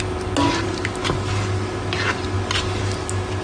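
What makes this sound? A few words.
stirring spoon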